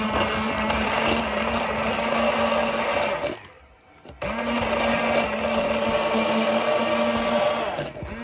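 Immersion stick blender running in a tall beaker, emulsifying oil, parsley and clam liquid into a green mayonnaise. It runs as a steady motor whine, stops for about a second roughly three and a half seconds in, starts again, and dips briefly near the end.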